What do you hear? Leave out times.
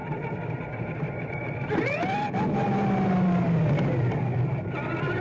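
Radio-controlled car's motor and drivetrain whining, heard from on board the car.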